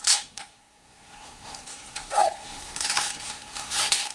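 Gift wrapping paper crinkling and tearing as a present is unwrapped by hand. There is a quick burst at the start, a short pause about a second in, then a longer stretch of rustling and ripping.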